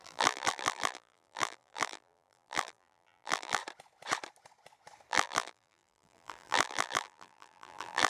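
Airsoft rifle fire close by: about ten short bursts and single shots of sharp clacks, with brief pauses between them.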